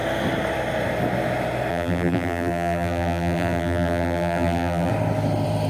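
Bobcat S130 skid-steer loader's diesel engine running steadily, a low drone with a steady high whine over it.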